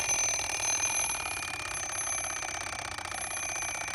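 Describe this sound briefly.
Gabriel wind-up alarm clock's twin bells ringing.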